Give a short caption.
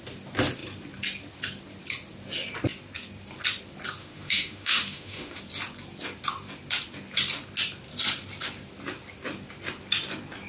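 Close-miked eating sounds.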